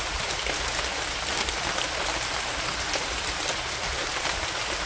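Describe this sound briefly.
Steady rain falling, an even hiss with scattered sharper drops ticking now and then; no thunder.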